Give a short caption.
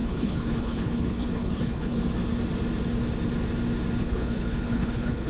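Engine and road noise inside a moving vehicle's cabin, a steady hum under a constant rumble.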